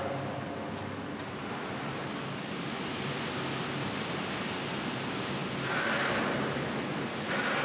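Steady rushing noise of molten metal and slag pouring from a smelter furnace, over a low, steady industrial hum; the rush swells louder about five and a half seconds in.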